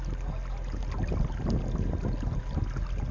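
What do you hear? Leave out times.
Water sloshing and splashing against the bow of a radio-controlled model tugboat under way, irregular splashes over a steady low hum.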